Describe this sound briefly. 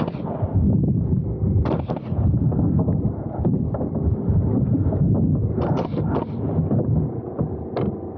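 A loud, continuous low rumble with a few scattered sharp knocks as boots climb and walk over plywood roof sheathing and rafters.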